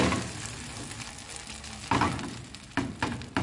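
Hot caramel sizzling and bubbling in a metal loaf pan. The sizzle fades over a few seconds, and the pan gives several sharp knocks against the stove grate as it is tilted to spread the caramel.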